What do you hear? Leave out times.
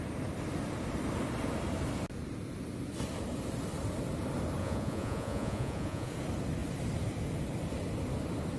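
Ocean surf breaking: a steady roar of waves that swells and eases as they break.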